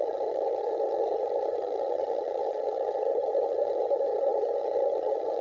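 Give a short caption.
Shortwave receiver on the 14.100 MHz beacon frequency, its band noise heard as hiss through a narrow CW filter.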